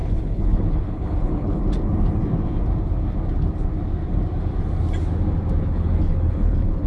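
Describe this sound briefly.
Steady engine and road noise heard inside a moving vehicle's cabin.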